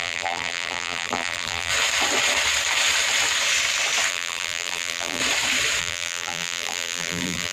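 Chopped cabbage, capsicum and carrot sizzling in hot oil in a non-stick frying pan, a steady hiss, while a wooden spatula stirs them with a few short scrapes and knocks against the pan.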